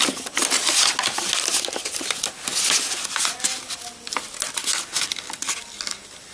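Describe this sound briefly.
A sheet of origami paper crinkling and rustling as it is folded and creased by hand, in dense crackles.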